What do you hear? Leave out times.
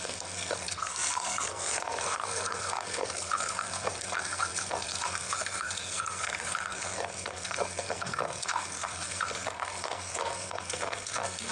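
Loud, close-miked crunching and chewing of dry, crumbly biscuit bars, a dense crackle of small crunches throughout.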